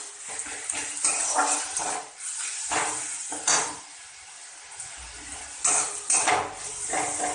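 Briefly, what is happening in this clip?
Long metal spatula scraping and clinking against a metal kadai as onions and ground spices are stirred and fried in oil, in irregular strokes over a soft sizzle.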